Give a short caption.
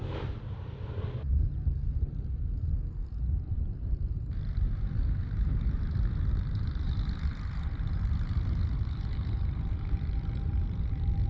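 P-51D Mustang's Merlin V12 engine and propeller in a low pass: the howl builds as the fighter approaches and drops in pitch as it goes overhead.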